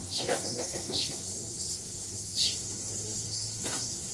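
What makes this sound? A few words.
chicken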